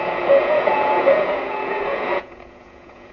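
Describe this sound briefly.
Schaub-Lorenz Goldy 58 tube radio on shortwave being tuned across the band. Stations and static come and go as the knob turns.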